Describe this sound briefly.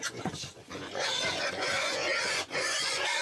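Pigs squealing loudly and almost without pause, high calls that waver in pitch.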